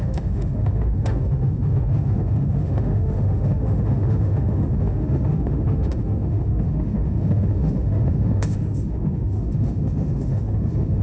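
Airliner cabin noise heard from a window seat on final approach with flaps extended: a loud, steady, deep rumble of engines and airflow, with a couple of faint clicks.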